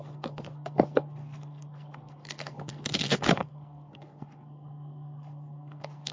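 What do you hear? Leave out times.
Handling noise from a Nike sneaker being turned over in the hands close to the microphone.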